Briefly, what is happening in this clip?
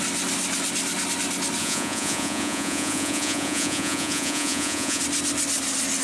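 Lobster boat engine running steadily.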